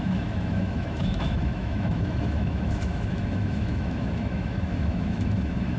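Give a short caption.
ET2 electric train running along the line, heard from inside the passenger car: a steady low rumble of wheels on rails.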